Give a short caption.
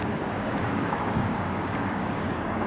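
Steady outdoor noise of road traffic and airport machinery along a terminal curb.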